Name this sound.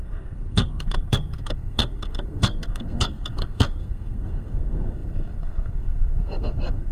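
paintball marker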